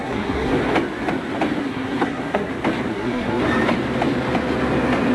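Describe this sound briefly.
Southern Pacific diesel locomotives passing at close range, their engines running steadily, with wheels clicking over rail joints.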